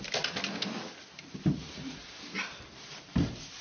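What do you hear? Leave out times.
Thumps and scuffing of a person crawling on his belly across carpet and onto a bare wooden floor.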